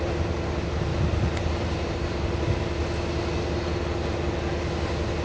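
Henschel W3 diesel locomotive idling, a steady hum with one held tone over a low rumble.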